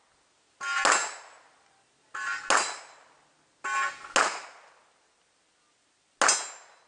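A firearm firing single, deliberately paced shots in a 3-gun match, four sharp reports about one and a half to two seconds apart, with a fifth fainter one at the very end. Each shot has a brief ringing tail.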